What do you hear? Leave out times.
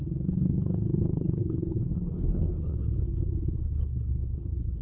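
Yamaha Aerox 155 scooter's liquid-cooled four-stroke single-cylinder engine running steadily under way, with no wind noise on the recording.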